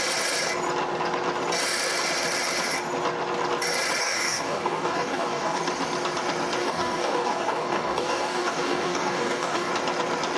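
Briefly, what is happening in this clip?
Clicks and knocks of a drill chuck being tightened and tools handled.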